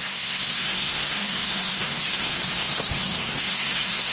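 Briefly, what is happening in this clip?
Dry-aged steak sizzling in a stainless steel frying pan with butter: a steady frying hiss full of crackle, over a steady low hum.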